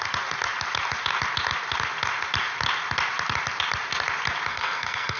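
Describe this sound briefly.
Audience in a lecture hall applauding: many hands clapping in a dense, steady patter.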